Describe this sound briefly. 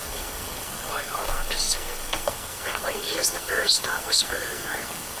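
A person whispering in short phrases with brief pauses, the speech breathy and unvoiced, with crisp hissing 's' sounds.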